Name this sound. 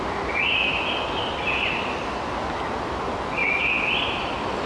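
bird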